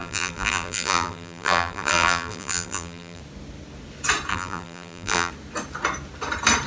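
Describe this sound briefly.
Small metal hardware clicking and clinking irregularly as a nut is threaded by hand onto a bolt through a metal bracket.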